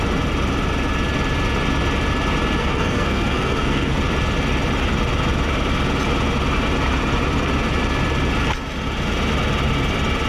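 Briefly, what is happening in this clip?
Helicopter in flight heard from inside the cabin: a steady drone of rotor and turbine noise, heaviest in the low end.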